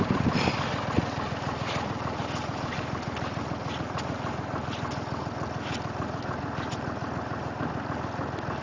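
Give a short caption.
A tub of water and live roach tipped into a pond.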